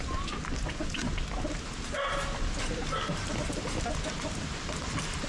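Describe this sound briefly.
Chickens clucking quietly, with a few short calls, along with scattered light clicks and knocks.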